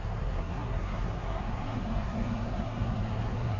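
John Deere 6930 tractor's six-cylinder diesel engine and infinitely variable transmission running under load as the tractor gathers road speed, heard from inside the cab: a steady low drone with a faint transmission whine.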